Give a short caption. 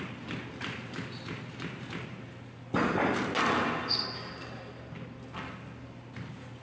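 Squash ball struck back and forth on a glass court: irregular sharp knocks of the ball off racket strings, front wall and glass walls, echoing in a large hall. Bursts of voices rise several times between the shots.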